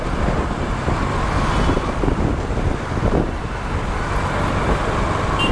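Riding noise on a KTM Duke 200 motorcycle in city traffic: a steady rumble of wind on the microphone with the engine and surrounding traffic beneath it. A short high-pitched beep sounds near the end.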